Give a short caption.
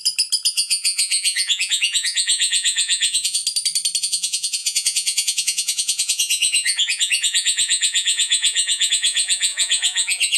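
A lovebird's long ngekek chatter.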